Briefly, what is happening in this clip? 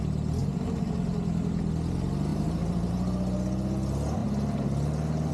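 Steyr-Puch Pinzgauer's engine pulling steadily.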